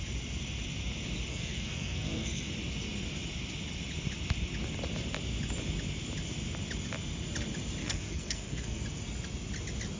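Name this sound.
insects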